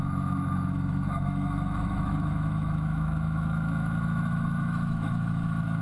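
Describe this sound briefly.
Motorcycle engine heard on board the bike, running steadily through bends, its pitch slowly rising and falling with the throttle.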